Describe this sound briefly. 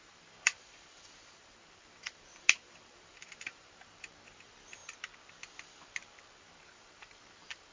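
Sharp, irregular plastic clicks and snaps from a G1 Transformers Soundwave toy being handled, its parts clicking into place.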